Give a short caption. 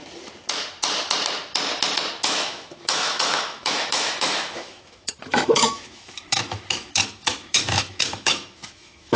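Farrier's rasp filing a horse's hoof wall.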